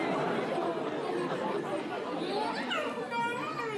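Several voices talking over one another: overlapping, indistinct chatter with no single clear speaker.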